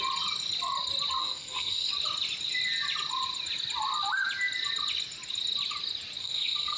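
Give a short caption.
Outdoor insect and bird chorus: a steady high-pitched insect drone runs throughout, with a long run of short repeated chirps over it and a few brighter bird calls now and then.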